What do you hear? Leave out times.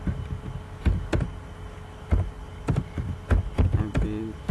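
Computer keyboard typing: irregular runs of key strikes close to the microphone, each a sharp click with a dull knock, with a faint steady hum underneath.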